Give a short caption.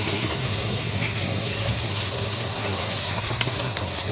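Steady running, pouring water in a penguin pool, with a low steady hum underneath.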